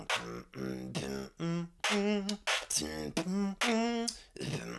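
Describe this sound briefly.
Human beatboxing: a pattern of kicks, BMG snares and "t" hi-hats played while humming a bass line, the hum moving between two notes under the sharp drum clicks.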